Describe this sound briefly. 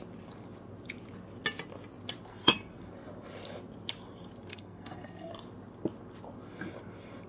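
Close-miked chewing and mouth noises of people eating dumplings and noodles, with frequent sharp clicks of spoons and forks against plates and bowls.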